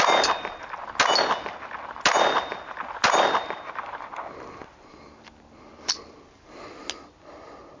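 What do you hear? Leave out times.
Browning Buck Mark Camper .22 LR semi-automatic pistol fired.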